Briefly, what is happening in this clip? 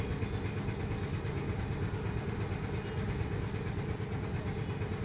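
Belt-driven 5 HP double-piston air compressor, powered by a 3 HP single-phase Crompton electric motor, running steadily with a fast, even pulsing beat.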